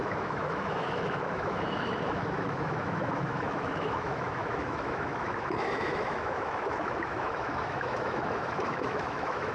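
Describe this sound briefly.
Shallow creek running over rocks.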